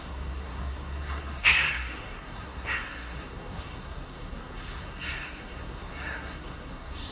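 Crow cawing several times, the loudest call a little under two seconds in, over a low steady background rumble.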